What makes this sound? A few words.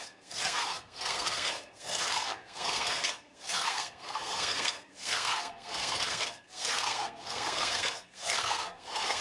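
crosscut saw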